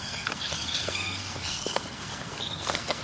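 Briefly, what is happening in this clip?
Small birds chirping with short, high, arched notes over a steady outdoor rustle, joined by a few sharp clicks later on.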